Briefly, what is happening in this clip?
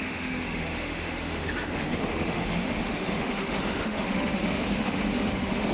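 Farmtrac 6055 tractor engine running steadily under load, driving a PTO soil loader whose cutter and conveyor belt carry soil up and throw it off the top.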